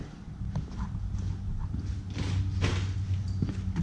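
Plastic water bottles being placed into a hard-shell cooler one after another: a few light, scattered knocks over a low steady hum.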